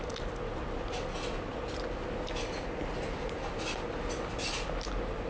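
A person eating a fried chicken wing close to a clip-on microphone: chewing and pulling meat off the bone with the fingers, heard as an irregular string of small wet clicks and crunches.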